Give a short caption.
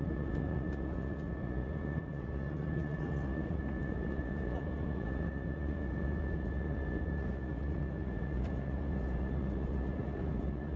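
Airbus A320's IAE V2527 turbofan engines running at low thrust as the jet taxis, heard inside the cabin over the wing: a steady low rumble with a steady high whine over it.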